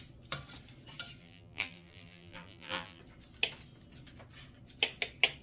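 A metal spoon clinking and scraping against a glass jar and a Griswold No. 10 cast-iron skillet as solid beef tallow is scooped and knocked into the pan. The taps are sharp and scattered, with three quick ones close together near the end.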